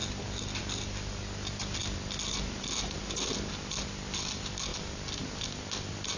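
Very sharp knife blade scraping across the surface of an inked bromoil print, a run of short, faint scratches at an irregular pace, the loudest near the end. Each stroke removes ink and part of the gelatine to cut a highlight line.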